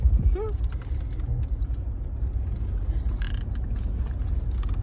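Steady low rumble of a car's engine and tyres heard from inside the cabin as the car rolls slowly along.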